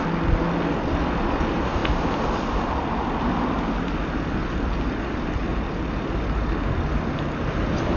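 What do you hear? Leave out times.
Steady rush of wind and road noise on a bicycle-mounted action camera during a ride, with low rumbling buffeting and a few light clicks, mixed with traffic noise.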